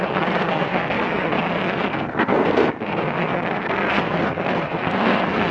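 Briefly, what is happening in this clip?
Wind rushing over the microphone of a camera mounted on a moving motorcycle, with the motorcycle's engine running underneath.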